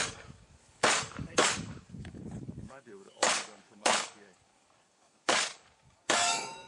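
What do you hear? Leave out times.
Semi-automatic pistol shots fired in quick strings, more than twenty in all, with short pauses between strings.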